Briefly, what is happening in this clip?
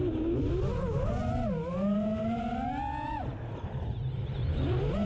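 Brushless motors of a 5-inch FPV racing quadcopter (AOKFLY RV2205 2500KV motors with Gemfan 5043 three-blade props) whining, the pitch sweeping up and down without pause as the throttle is worked through turns.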